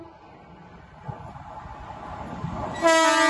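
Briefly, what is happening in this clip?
Mumbai suburban EMU local train sounding its horn as it approaches.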